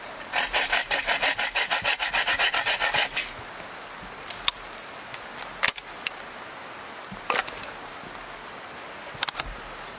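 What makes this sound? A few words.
hand saw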